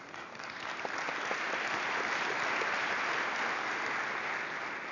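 Audience applause, fainter than the speech around it, building up about a second in and dying away near the end.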